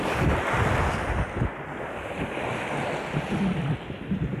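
Small waves of shallow surf washing in over sand and swirling around bare feet, with wind gusting on the microphone as a low, uneven rumble.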